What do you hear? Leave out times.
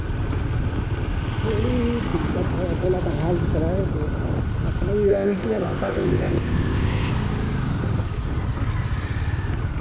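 Motorcycle riding at road speed: steady low engine and road rumble with wind buffeting the microphone.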